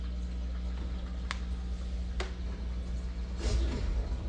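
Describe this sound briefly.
Steady low electric hum of aquarium equipment.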